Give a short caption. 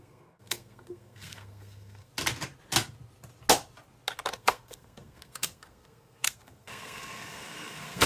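A cassette being handled and loaded into a portable cassette player: a string of sharp plastic clicks and clunks from the cassette, the door and the keys.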